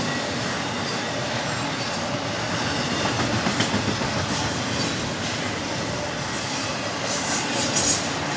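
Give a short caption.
Intermodal freight cars loaded with double-stacked containers and trailers rolling past close by: a steady rumble of steel wheels on rail with clickety-clack over the rail joints, and now and then a short high wheel squeal.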